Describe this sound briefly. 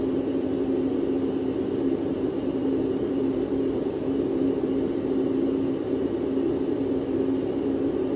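Electric vacuum cleaner running at a constant speed: a steady whir of rushing air with a constant hum underneath.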